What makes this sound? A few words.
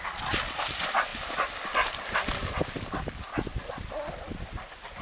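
dog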